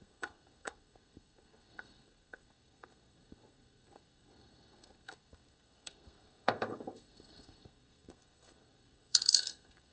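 Light clicks and taps of a screwdriver and the plastic control head of an ICOM IC-706MKII being handled while the screws in its back are taken out. A short rattling clatter comes about two-thirds of the way in, and a bright metallic clink, the loudest sound, comes near the end.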